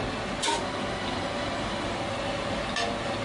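A whole chicken going into a stainless pressure-cooker pot of hot sake, ginger and sesame oil over a steady sizzling hiss, with four short knocks as the bird and a wooden spatula strike the pot.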